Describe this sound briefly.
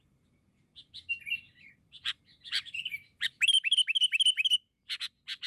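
Sooty-headed bulbul (kutilang) calling.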